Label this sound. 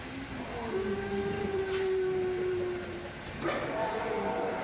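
hum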